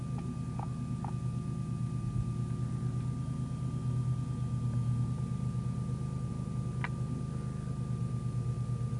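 Steady low mechanical hum with a slight pulse and a thin, steady high tone above it, broken by a few soft clicks near the start and one about six and a half seconds in.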